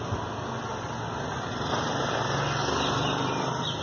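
Street traffic: a motor vehicle's engine running with a steady low hum, growing a little louder partway through.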